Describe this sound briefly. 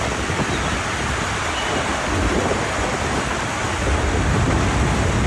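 Wind rumbling on the microphone over the rush of water churned up in a ferry's wake.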